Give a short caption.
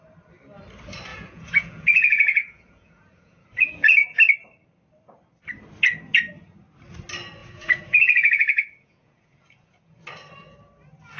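Female yellow-vented bulbul calling in breeding condition, a call used to draw a male.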